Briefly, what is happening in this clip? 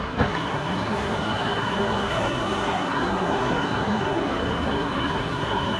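CRH high-speed train at a station platform.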